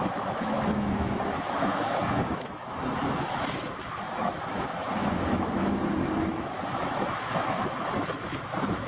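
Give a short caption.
Steady road traffic noise of cars and trucks moving on the bridge, tyres and engines, with wind buffeting the microphone.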